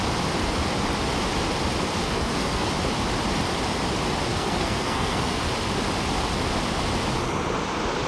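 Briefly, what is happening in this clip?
Water pouring over a low concrete weir: a steady rush of whitewater, with wind buffeting the microphone.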